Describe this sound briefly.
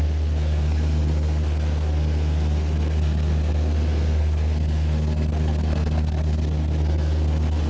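Cessna 172's piston engine and propeller at takeoff power, heard from inside the cabin.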